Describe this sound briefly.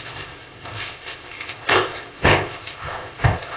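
A person sitting down and settling into a chair: rustling with a few short knocks and bumps.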